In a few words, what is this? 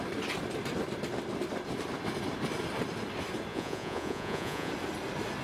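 freight train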